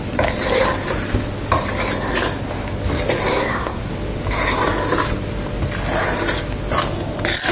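Spatula scraping around a stainless steel bowl as melted chocolate and whipped egg whites are mixed together, in repeated irregular strokes about one to two a second. A sharper clink of the utensil on the bowl comes near the end.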